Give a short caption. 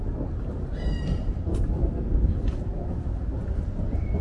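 Steady low rumble of city street traffic, with a few short high-pitched chirps on top.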